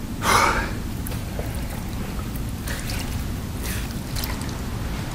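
A short, sharp breath about half a second in, then faint splashes of water in plastic basins as hands and faces are washed.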